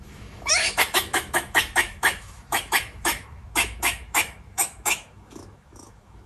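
Female gray squirrel in heat barking: a rapid run of short, sharp barks, about three or four a second, starting just under a second in, then spacing out and fading after about five seconds.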